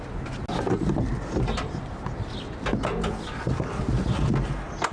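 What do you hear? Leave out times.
A stand mixer being handled and set up: the tilting head with its wire whisk is lowered into the stainless-steel bowl, making scattered sharp clicks and knocks.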